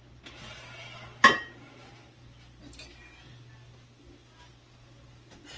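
Ceramic dishes being moved about on a wooden countertop: soft shuffling, then one sharp clink about one and a half seconds in as a piece is set down, followed by a few faint taps.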